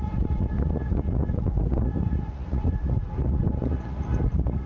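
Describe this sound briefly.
Wind and handling buffeting the camera microphone as a continuous, uneven rumble, over a steady held horn-like tone.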